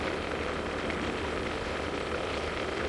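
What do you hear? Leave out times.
Honda motor scooter engine running at a steady cruise, mixed with wind and road noise from riding.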